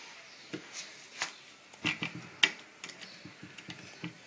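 A few scattered light clicks and taps of hands working a fencing stapler's magazine and setting a strip of staples into it.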